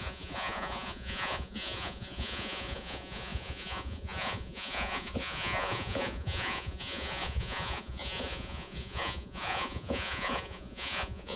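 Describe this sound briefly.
Spoon stirring crisp rice cereal and crushed graham crackers in a large metal pot: a run of irregular scraping, crunching strokes against the pot.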